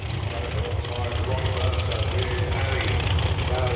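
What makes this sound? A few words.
drag car engine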